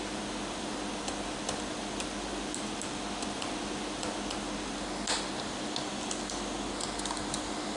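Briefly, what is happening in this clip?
Typing on a computer keyboard: scattered keystroke clicks.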